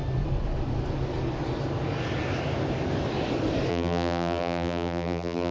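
Jet airliner's turbofan engines running, a loud steady rushing noise with a brighter hiss that swells from about two seconds in.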